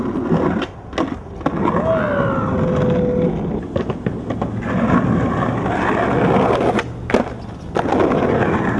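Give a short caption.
Skateboard wheels rolling over a rough surface.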